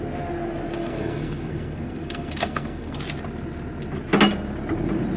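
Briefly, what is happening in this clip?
Kubota compact track loader's diesel engine running while its hydraulic tree shear closes on a sapling.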